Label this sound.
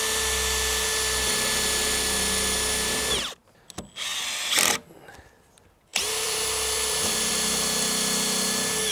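drill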